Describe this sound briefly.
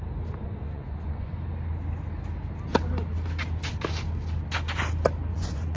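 Tennis ball struck by rackets in a rally: sharp pops.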